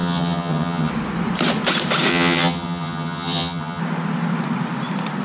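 Bauer cordless drill driving a T25 Torx bit to back out a fastener on the air-cleaner breather, run in short bursts: a quick spin about one and a half seconds in, then a half-second run with a high motor whine, and a faint brief spin a second later.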